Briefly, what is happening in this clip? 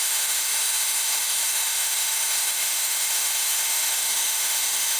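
Vertical milling machine running.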